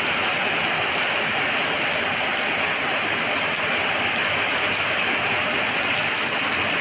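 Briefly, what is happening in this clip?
Heavy rain pouring down in a steady, even downpour, splashing on wet ground and roofs.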